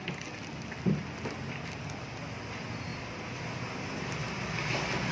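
Street traffic noise, a steady rush of passing vehicles that swells toward the end, with a short thump about a second in.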